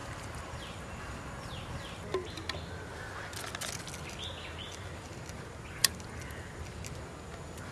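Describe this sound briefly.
Forest ambience: insects buzzing over a steady low hum, with faint chirps and a few small clicks of handling.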